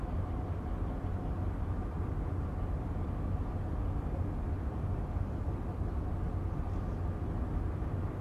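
Steady low rumble of ships' diesel engines running in a harbour, with a faint hum of engine tones over it.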